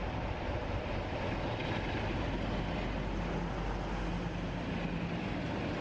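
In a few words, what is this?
train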